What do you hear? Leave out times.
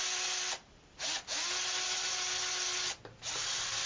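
Electric drill with a small (7/64-inch) bit drilling holes into an outboard lower-unit propeller-shaft seal, so that screws can be driven in to pull the seal out. A few clicks come first.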